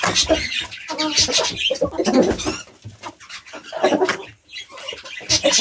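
A flock of hens clucking in low, irregular calls, mixed with many short clicks.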